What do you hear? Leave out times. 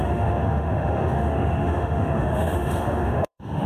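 Steady engine and road noise heard from inside a long-distance coach cruising on a highway.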